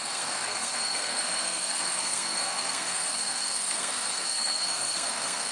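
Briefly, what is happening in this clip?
Four turbofan engines of a Boeing C-17 Globemaster III at high power as it passes low and climbs away: a steady loud rush with a high whine.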